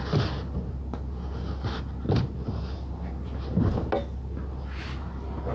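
A dark knitted garment being handled close to the microphone: soft rustling of fabric, with three sharp knocks about two seconds apart, the last the loudest.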